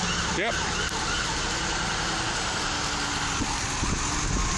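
Fire engines driving past, with their engine rumble and a siren sounding.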